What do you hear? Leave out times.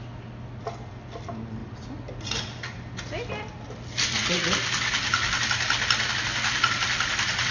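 Cocktail shaker being shaken hard.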